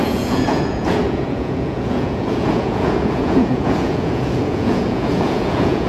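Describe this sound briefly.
New York City subway R62 train on the 3 line entering the station and running along the platform: a steady loud rumble of steel wheels on rail.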